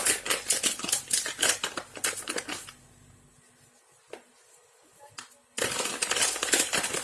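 Seasoning sachet crinkling as it is shaken over a dish of potato wedges: a three-second burst of rustling, a quiet pause with a single click, then a second shorter burst.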